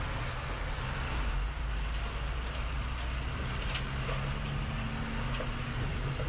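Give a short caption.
Tata truck's diesel engine running steadily under way, heard from inside the cab, over the rumble of tyres on a rough gravel road.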